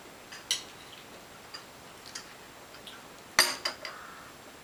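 Metal spoon clinking against a bowl while eating: a few light clinks, then a louder double clink about three and a half seconds in.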